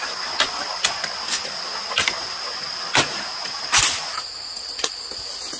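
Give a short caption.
Steady high-pitched insect buzz.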